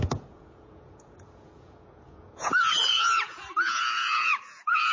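Two quick knocks at the start, then a young woman screaming with excitement: three loud, high-pitched screams in quick succession about halfway in, at the news of a college acceptance.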